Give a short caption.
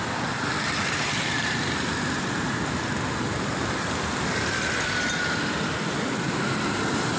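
River water rushing through a barrage's open sluice gates: a steady, loud roar of churning water.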